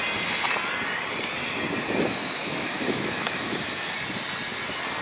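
Steady rushing noise of road traffic.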